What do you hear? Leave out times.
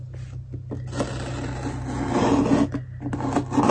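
A small package opener scraping and rasping against a cardboard box as it is worked at the seal.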